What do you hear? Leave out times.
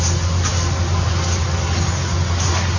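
A steady low hum throughout.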